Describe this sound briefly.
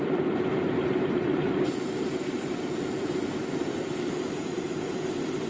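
Diesel train engine idling steadily at the platform, a constant low hum with no change in speed.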